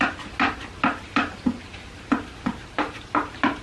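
Paint being mixed on a real plate used as a palette: a run of short clicking taps, about three a second and unevenly spaced, as the mixing tool strikes the plate.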